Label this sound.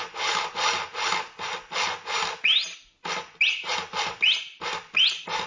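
electric motor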